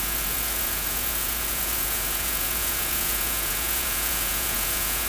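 Steady hiss of recording noise with a faint low hum underneath; no other sound.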